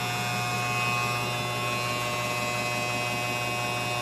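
Caterpillar 3116 turbocharged inline-six diesel of an M35A3 truck idling steadily just after a cold start, heard from inside the cab, with a steady high whine over the low engine note.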